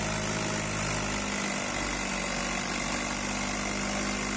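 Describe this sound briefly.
Massey Ferguson tractor's diesel engine running steadily under heavy load as it hauls an overloaded trolley through deep mud, the pull heavy enough to lift its front wheels.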